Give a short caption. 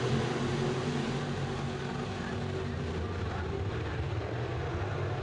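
A pack of crate-engine V8 dirt late model race cars running laps together.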